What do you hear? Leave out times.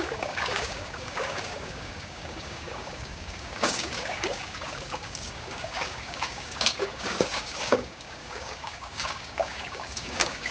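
Flood water trickling and sloshing around a man wading with a cast net full of fish.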